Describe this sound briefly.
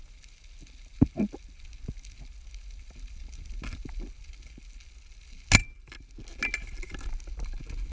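Underwater sound picked up by a speargun-mounted camera: scattered sharp clicks and pops over a low rumble of moving water.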